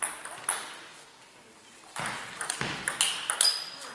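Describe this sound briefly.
Table tennis balls clicking and pinging off tables and bats at scattered moments, over background voices that ring in a large hall.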